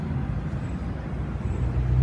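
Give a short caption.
City street traffic.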